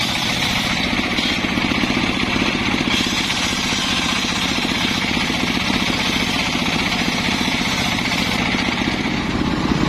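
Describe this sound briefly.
Homemade circular sawmill running, its large engine-driven blade steadily sawing through mahogany planks, with the motor's drone under the cutting noise.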